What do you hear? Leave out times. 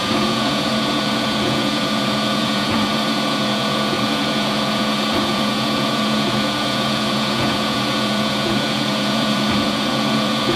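Robo3D R1 Plus 3D printer running a print: its stepper motors give a steady whine of several tones that shift slightly as the head changes moves, over a constant hiss.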